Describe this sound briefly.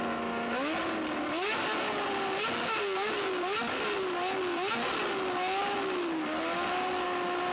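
Yamaha R6 inline-four engine being revved while the bike stands still.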